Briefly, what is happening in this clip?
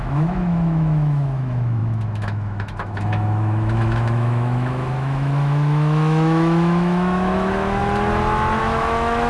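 Dodge Viper ACR-X race car's V10 engine heard from inside the cockpit on track. It pulls up through the gears with a sudden drop in pitch at each upshift.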